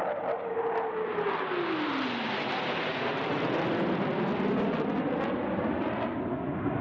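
Blue Angels F/A-18 Hornet jets flying past in formation: a loud jet roar with a whining tone that drops in pitch about one and a half to two and a half seconds in as they go by.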